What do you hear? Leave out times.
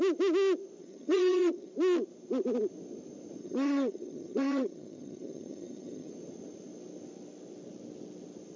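Great horned owls hooting.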